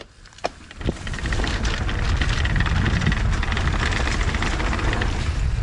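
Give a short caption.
Wind rushing over the camera microphone together with mountain bike tyres rolling on a dirt trail as the bike sets off downhill.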